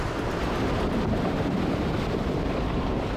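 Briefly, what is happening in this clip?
A four-wheel-drive vehicle driving on a gravel track, its rumble mixed with wind buffeting the microphone mounted on the vehicle's side.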